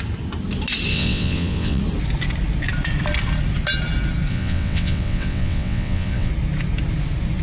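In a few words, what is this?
metal parts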